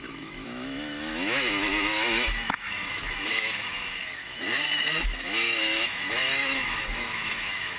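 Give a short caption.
Dirt bike engine revving up and down again and again as the bike is ridden round a motocross track, heard onboard with wind rush over the microphone. A few sharp knocks stand out.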